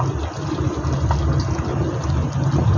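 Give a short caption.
Tomato-onion fish curry gravy simmering in a pot, a steady bubbling with a few small clicks.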